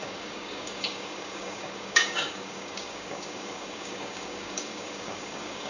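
A spoon scraping and clinking against an empty wok as oil is spread around the pan, with one sharp clink a little over one and a half seconds in, over a faint steady hiss.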